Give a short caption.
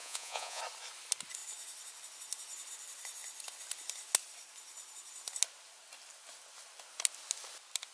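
Hands rubbing a dry spice rub into a raw beef roast on a wooden cutting board: soft, faint rustling and rubbing, with scattered single sharp clicks.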